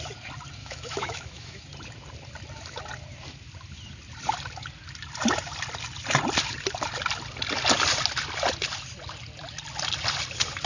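Hands sloshing and splashing in shallow muddy water, with a run of short, sharp splashes from about three and a half seconds in, over a steady low rumble.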